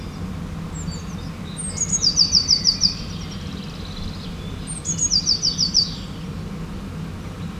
Genappe, Belgique - Rural landscape
Sound of a rural landcape from a quiet road on a sunday afternoon.